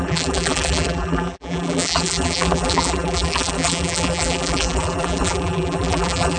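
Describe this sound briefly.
A metal fork clicking and scraping against a paper noodle bowl while it stirs sauce and toppings through instant noodles: a fast, uneven run of small clicks.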